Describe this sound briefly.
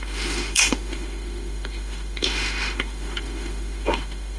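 Mouth sounds of someone slowly sucking and chewing a hard salty-liquorice candy ring.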